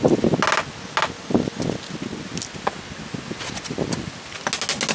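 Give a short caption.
A power fastening tool working on a timber-framed wall.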